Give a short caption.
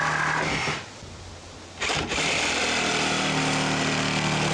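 Cordless power tool cutting through the garage door's metal hinges.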